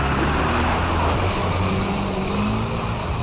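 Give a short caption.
Off-road 4x4 engine revving under load as the vehicle wades through deep water on a flooded track.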